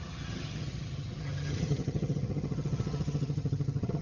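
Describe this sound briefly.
Motorcycle engine idling close by.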